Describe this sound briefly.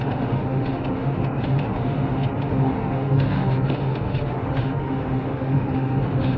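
Cabin noise of a Suzuki Wagon R (MH23S) driving at a steady speed: its 660 cc three-cylinder engine runs under a steady hum of road and tyre noise, heard from inside the car as it passes through a road tunnel.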